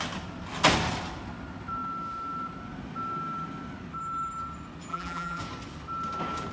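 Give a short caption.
Garbage truck working the street with its engine running.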